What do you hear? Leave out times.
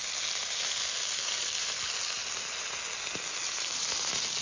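Beef steaks sizzling on a hot steel griddle plate over a wood fire: a loud, even hiss.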